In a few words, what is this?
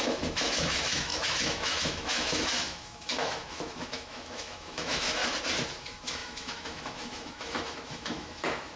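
paper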